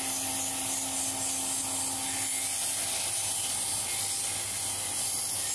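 Axminster Trade bench grinder running with a buffing wheel, a steel Eclipse 44 multiple tool pressed against it for polishing: a steady motor hum under a hissing rub of metal on the wheel that swells and eases as the piece is worked.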